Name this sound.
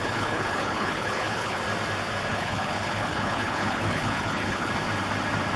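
hub motor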